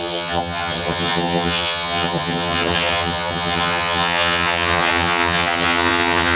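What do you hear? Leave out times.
Small waves washing in over shallow sand, with wind buffeting the microphone.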